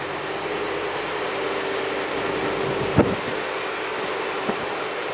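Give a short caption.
Narrow-gauge diesel-hauled passenger train pulling away, the locomotive's engine and the coach's wheels giving a steady running noise with a constant hum.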